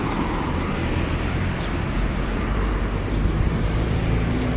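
A motor vehicle running, a steady low engine rumble with road noise, growing a little louder about halfway through.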